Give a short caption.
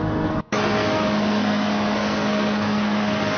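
Hydraulic open-die forging press running as it squeezes a hot steel billet: a steady mechanical hum with a few held tones.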